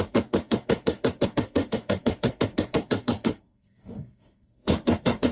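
Jeweller's hammer striking sheet metal taped with masking tape to a steel bench block: light, even, bouncing blows, about six a second. They stop for just over a second about two-thirds of the way through, then start again.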